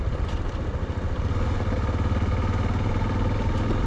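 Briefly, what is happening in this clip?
Motorcycle engine running steadily while the bike rides along a gravel road, a continuous low drone with the tyres on loose gravel.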